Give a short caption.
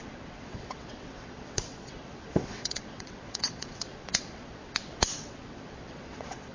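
Sharp plastic clicks and snaps from a 3D-printed plastic bag clip being worked open and shut by hand.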